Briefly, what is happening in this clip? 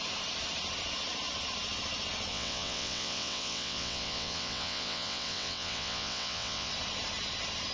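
Homemade band sawmill running, its blade cutting lengthwise through a mahogany log: a steady high hiss of the cut over the machine's hum.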